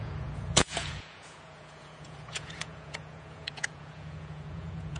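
A single shot from a Canadian-spec sub-500 fps .22 Reximex Throne Gen2 pre-charged pneumatic air rifle about half a second in: one sharp crack with a short ring. A few light clicks follow a couple of seconds later.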